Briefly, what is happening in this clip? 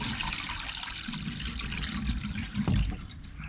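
Water pouring from a boiler's braided flexible hose into a plastic drain tray as the boiler is drained down.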